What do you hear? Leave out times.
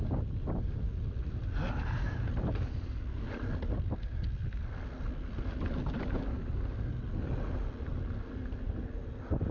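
Wind buffeting the microphone of a bike-mounted camera while a mountain bike rides fast down dirt singletrack, with scattered clicks and knocks from the bike and tyres over rough ground.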